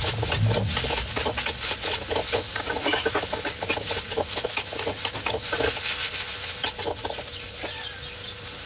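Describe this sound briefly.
Metal spatula scraping and knocking irregularly against an aluminium kadai as okra is stir-fried, over a faint steady hum.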